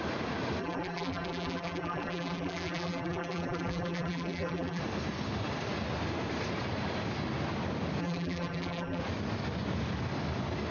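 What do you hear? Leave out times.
BNSF freight train led by four GE diesel locomotives, an ES44DC in front.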